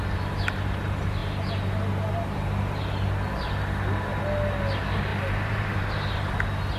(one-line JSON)
{"title": "via Quarto, San Lorenzo, Via Quarto A San Lorenzo", "date": "2007-08-15 16:12:00", "description": "via quarto a S.Lorenzo (agosto 2007)", "latitude": "45.57", "longitude": "8.97", "altitude": "183", "timezone": "Europe/Rome"}